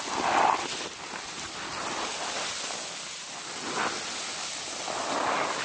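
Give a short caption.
Leafy scrub-oak branches and dry brush rustling and scraping close to the microphone as a hiker pushes through, a steady hiss with a few louder swells.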